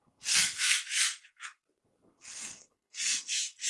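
Flat hands rubbing over the sprayed-damp back of sheets of watercolour paper, spreading the water evenly: short swishing strokes, three about half a second in, one near the middle and three near the end.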